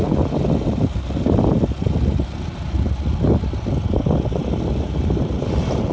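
Vintage Bellanca monoplane's propeller engine running at low power as it taxis after landing, a steady low rumble.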